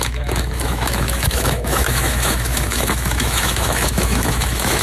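Aluminium foil crinkling as it is handled, in irregular crackles.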